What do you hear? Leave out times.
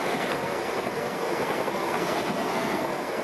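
Passenger train passing close by at speed: a steady rushing rumble of wheels on rails.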